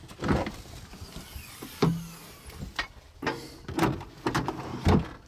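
Rear door and tailgate of a Toyota Land Cruiser FZJ80 being opened up: a series of latch clicks and metal clunks, about one a second.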